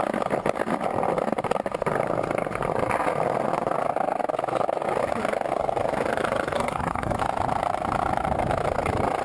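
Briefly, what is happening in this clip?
Skateboard wheels rolling over concrete and paving: a steady, loud rolling rumble, broken by occasional sharp knocks.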